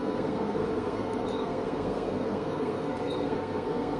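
Steady fan hum of a LightSheer diode laser hair-removal machine, with a faint short beep and click twice, about two seconds apart, as the handpiece fires pulses on the upper lip.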